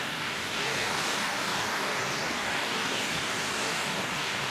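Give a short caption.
Small sea waves breaking and washing up the sandy shore.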